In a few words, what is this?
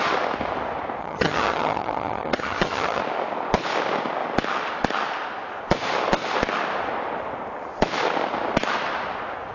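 firework battery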